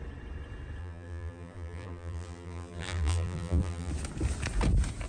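Low steady rumble inside a parked car's cabin. In the second half come several knocks and clicks, and the loudest is a heavy thump shortly before the end.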